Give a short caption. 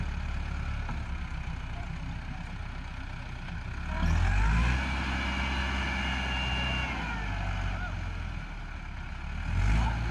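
Diesel farm tractor engine labouring under load as it pulls a trolley heaped with soil through loose sand.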